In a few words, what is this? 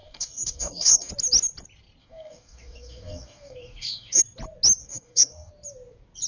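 flowerpecker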